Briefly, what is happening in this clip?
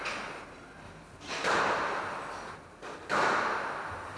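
Squash ball smacking off racket and court walls during a rally.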